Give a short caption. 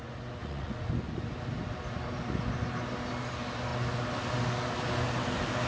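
Class 66 diesel locomotive approaching with its EMD two-stroke diesel engine running steadily.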